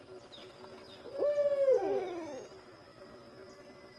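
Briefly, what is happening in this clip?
Owl hooting.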